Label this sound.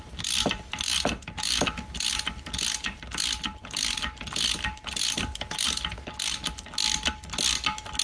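ratchet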